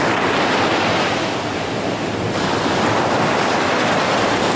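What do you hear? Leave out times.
Surf breaking on a sandy shore.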